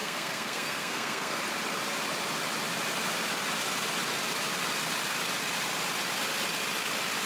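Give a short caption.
Lorries and a van driving one after another through floodwater across a road, engines running and tyres throwing up spray, over the rush of water flowing across the road.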